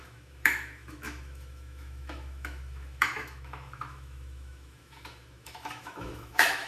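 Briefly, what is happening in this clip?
Hard plastic clicks and knocks as a toilet cistern's plastic flush-valve canister is handled, with its seal ring being fitted.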